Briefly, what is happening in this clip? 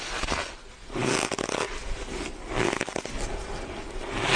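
Close-miked biting and crunching of shaved ice dusted with matcha powder, in repeated loud bouts as mouthfuls are chewed, with a metal spoon scraping into the ice mound.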